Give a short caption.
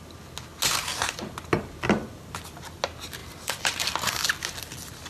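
Plastic cling film crinkling and tearing as it is peeled off a foam food tray.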